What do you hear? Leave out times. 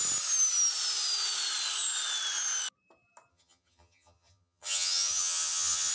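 Electric angle grinder running with a high whine while a used engine valve is pressed against its disc in several separate bursts of grinding, shaping the valve into a homemade valve-seat cutter.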